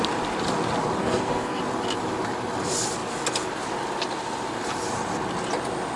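Car driving along a narrow, rough country lane, heard from inside the cabin: steady tyre and engine noise with scattered light ticks. A windscreen wiper sweeps across the wet glass once, about three seconds in.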